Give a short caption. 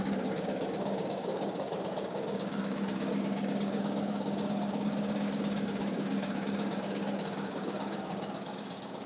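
Briggs & Stratton 500 series 158cc single-cylinder push-mower engine running steadily.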